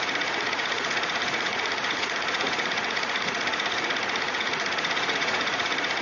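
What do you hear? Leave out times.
Old film projector running: a steady, fast mechanical clatter with a hiss, unchanging throughout.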